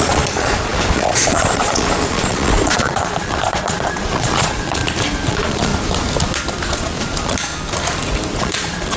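Laptop keyboard being pressed down into its bay: irregular plastic clicks and taps of keys and clips as hands press along it to snap it in place.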